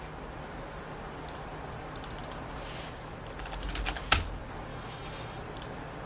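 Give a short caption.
Scattered light clicks and taps, a few in quick succession.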